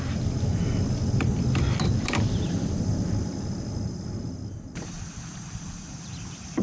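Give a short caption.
A phone call ringing out through a smartphone's speaker.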